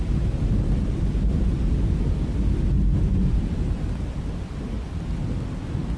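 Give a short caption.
Thunder rumbling over steady rain.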